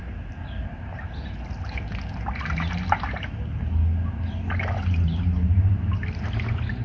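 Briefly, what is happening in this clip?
Two ducklings splashing and dabbling in a shallow plastic wading pool: small scattered splashes, drips and trickles of water throughout.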